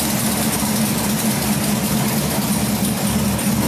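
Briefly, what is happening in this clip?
410 cubic-inch stroker Ford Cleveland V8 idling steadily with exhaust leaks at the front of cylinder 1 and the back of cylinder 8, where the header ports overhang an ill-fitting gasket.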